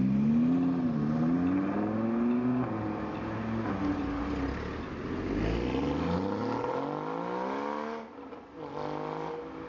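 A high-performance car's engine accelerating hard, its pitch climbing in several runs with short dips between them. The engine sound falls away abruptly a couple of seconds before the end, leaving a lower steady tone.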